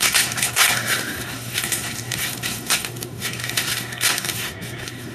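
Packaging handled by hand: irregular crinkling and rustling with scattered sharp clicks, the loudest about a second in, thinning out toward the end.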